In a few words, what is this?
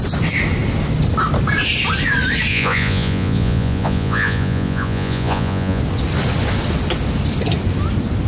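animal chirps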